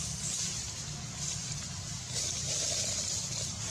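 Steady outdoor background noise: a constant low rumble with a high hiss that swells and fades.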